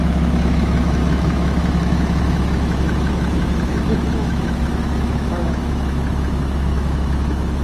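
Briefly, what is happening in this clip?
BMW 535d xDrive's three-litre turbo-diesel straight-six idling steadily with a low hum.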